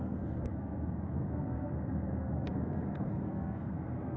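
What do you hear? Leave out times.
Steady low rumble of a moving road vehicle: engine drone and road noise, with wind on the microphone.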